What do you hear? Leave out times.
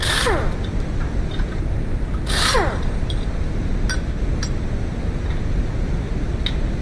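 Power tool with its socket on the front hub's axle bolt, run in two short bursts: each a hiss with a whine that falls as it spins down. A few light metallic clicks follow, over a steady low rumble.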